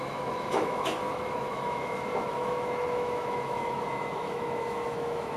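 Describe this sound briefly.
Electric passenger train running, heard inside the driver's cab: a steady whine from the drive over a rumbling noise, with scattered knocks and clicks.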